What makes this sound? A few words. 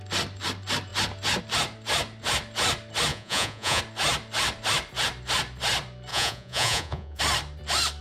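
power drill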